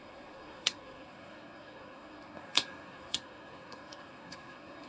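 Three short clicks of a small plastic spatula against a thin plastic cookie mold as dough is pressed and levelled in it, about a second in and twice close together near three seconds; between them near silence with a steady faint hum.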